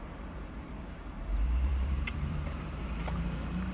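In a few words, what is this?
car engine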